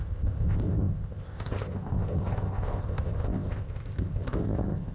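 Wind buffeting the microphone of a bicycle-mounted camera: a steady low rumble with irregular surges every second or so.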